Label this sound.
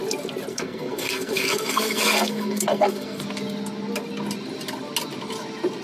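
water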